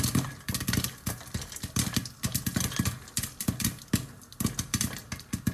Sound effects > Natural elements and explosions
Percusion maiz cancha en coccion Lima Peru
Cooking corn. Made from large, dried corn kernels that pop slightly when toasted in a pan without losing their shape. It's the essential sidekick for classic ceviches, chicha drinks, and even grandma's spicy stews. Peruvian cancha corn is the iconic toasted and crunchy corn, a legacy from pre-Hispanic times.
FOOD, recording, PERCUSIVE, field, peru, CORN, lima